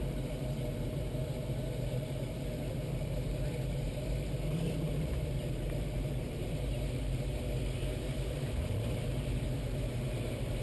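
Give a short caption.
Turbocharged 2007 Ford Mustang's 4.0-litre V6 idling steadily with a low rumble while the car stands still.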